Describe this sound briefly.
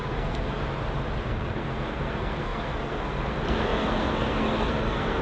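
Cruise ship Rotterdam passing close by: a steady low hum from the ship over an even rush of wind and water.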